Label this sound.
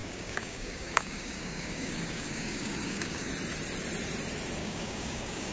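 waterfall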